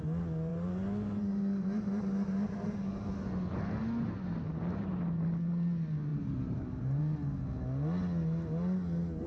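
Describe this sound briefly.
Snowmobile engine running under constantly changing throttle while plowing through deep powder.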